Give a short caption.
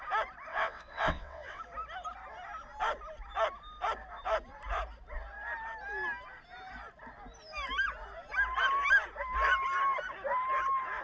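A team of sled dogs barking and yelping, many at once.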